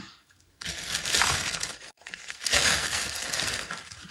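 Clear plastic bag crinkling and rustling as a cookware pot is pulled out of it, in two stretches with a brief pause between.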